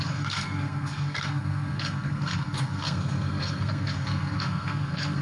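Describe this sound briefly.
A person chewing papaya salad, raw vegetables and rice noodles close to the microphone, with many scattered small crunches and wet mouth clicks, over a steady low hum.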